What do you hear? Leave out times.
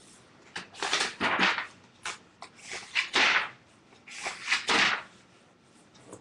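Rustling and handling noises close to the microphone, in several irregular bursts.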